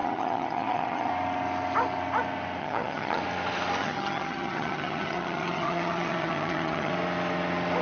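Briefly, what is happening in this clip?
Aircraft flying overhead.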